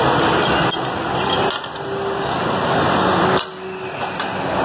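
A metal spoon clinking against a bowl: three short, sharp clinks spread over a few seconds, over a steady background hum.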